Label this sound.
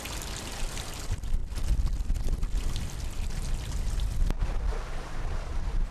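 wind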